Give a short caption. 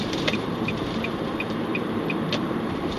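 Steady road and engine noise of a car driving, heard from inside the cabin.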